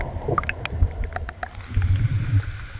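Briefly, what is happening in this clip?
Steady low underwater noise picked up by a submerged action camera.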